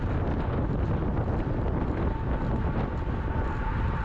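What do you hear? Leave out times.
Wind rushing over a bike-mounted camera's microphone at racing speed, mixed with road and tyre noise, with a thin steady tone underneath.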